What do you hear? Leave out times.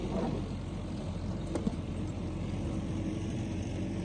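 Skid steer's diesel engine running steadily close by, its sound shifting slowly as the machine moves around.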